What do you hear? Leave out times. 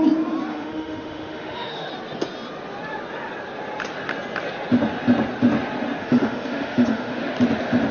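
Baseball stadium crowd ambience.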